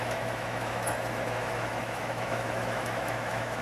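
Steady rushing noise with a constant low hum, under faint quick ticks from a wind-up kitchen timer as its dial is turned.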